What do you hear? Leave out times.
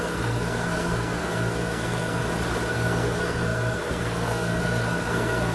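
Motorboat engine running steadily with a low hum that wavers, over the rush of water churned up in its wake.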